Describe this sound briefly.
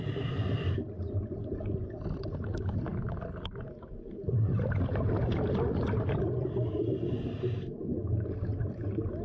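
Underwater ambience heard through a camera housing: a muffled low rumble of moving water that swells into louder rushing surges several times.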